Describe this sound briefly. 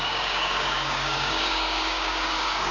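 Corded jigsaw running steadily, its blade cutting a circular drain hole through an OSB subfloor. The motor tone shifts in pitch a few times as the cut goes on.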